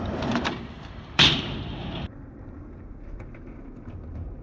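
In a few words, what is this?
skateboard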